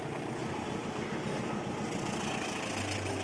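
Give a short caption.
Passenger train hauled by an Indonesian Railways CC 203-class diesel locomotive passing close at speed.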